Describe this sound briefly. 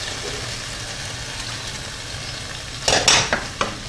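Onion and tomato sauce sizzling steadily in a sauté pan on a gas hob.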